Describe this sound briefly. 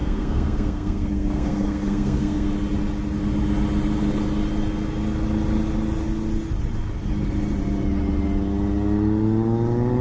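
Honda XL1000 Varadero's V-twin engine with an aftermarket GPR exhaust, running under way at steady revs.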